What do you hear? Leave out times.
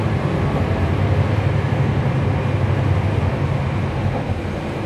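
Inside a NABI 416.15 transit bus on the move: its Cummins ISL9 straight-six diesel and ZF Ecolife six-speed automatic running steadily under road and body noise.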